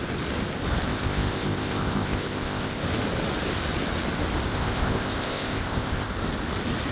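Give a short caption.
Steady, loud rush of airflow over a Skywalker X-8 flying wing's onboard Mobius camera in cruise flight, wind buffeting the microphone, mixed with the drone of the plane's propeller.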